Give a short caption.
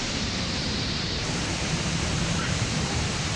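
Steady, loud rush of falling water from a waterfall.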